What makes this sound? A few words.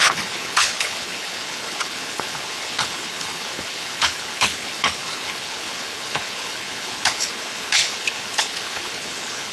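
saw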